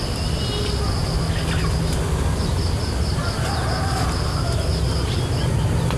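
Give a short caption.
Insects trilling: a high, rapidly pulsing chirr that breaks off briefly a couple of times, over a steady low rumble, with a few faint bird chirps.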